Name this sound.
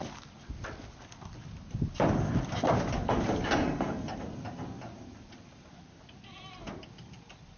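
horse hooves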